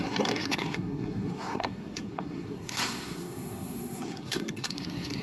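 Scattered clicks and knocks of rod, reel and tackle being handled over a low steady hum, with a brief hiss that starts sharply about three seconds in and fades out.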